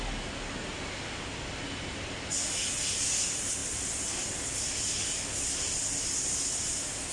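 A steady high-pitched hiss that starts suddenly about two and a half seconds in and keeps going.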